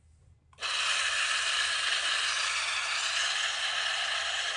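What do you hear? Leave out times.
Kitchen tap running into a stainless steel saucepan in a metal sink, filling it with water for boiling.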